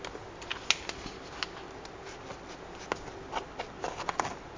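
Knife cutting through a freshly baked basbousa semolina cake in its aluminium tin: faint dry scraping with a few light clicks scattered through.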